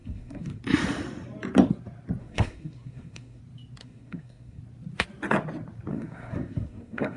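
Hands working a GoPro camera into its plastic mount on a surfboard: scattered small plastic clicks and knocks, with a short rustle about a second in.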